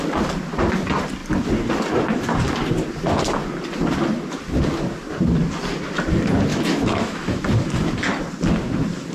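Footsteps crunching and scraping over loose rock and grit on a tunnel floor, with irregular knocks from stepping on rubble.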